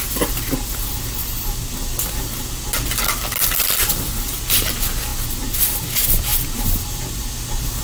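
A deck of oracle cards being shuffled by hand, giving scattered brief rustles and snaps of card against card, with the loudest flurry about three and a half seconds in.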